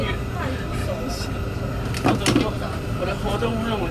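Tour bus driving through city traffic: a steady low engine and road rumble, with two sharp knocks a quarter-second apart about halfway through.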